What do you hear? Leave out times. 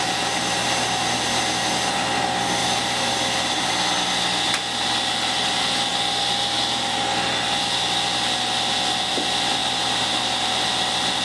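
Cabinet table saw running steadily while wood boards are fed through the blade along the rip fence, ripping them into narrow strips.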